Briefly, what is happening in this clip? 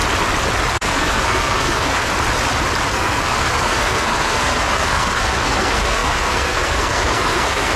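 Stream water running in a steady, unbroken rush.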